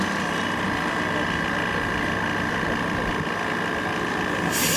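Steady background hum with two constant tones. Just before the end, the hiss of a sandblasting gun blowing air and abrasive inside a homemade blast cabinet starts abruptly.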